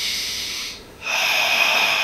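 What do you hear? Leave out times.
A man's paced Pilates breathing during a single leg stretch.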